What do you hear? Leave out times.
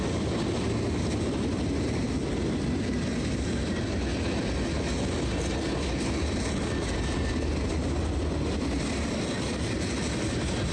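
Freight train's tank cars and covered hoppers rolling past close by on steel rails, a steady loud clatter of wheels.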